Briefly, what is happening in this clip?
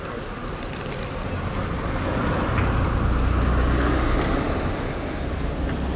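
A car passing on the street.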